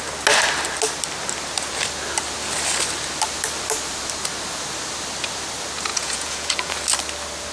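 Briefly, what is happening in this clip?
Sharp wooden knocks of a maple log being split, its axe and wooden wedges struck with another log used as a club.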